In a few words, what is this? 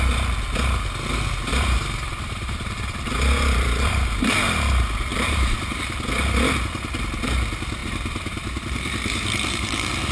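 motorcycle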